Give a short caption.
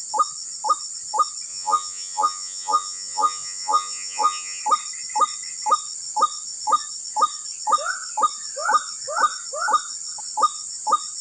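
White-breasted waterhen (ruak-ruak) calling.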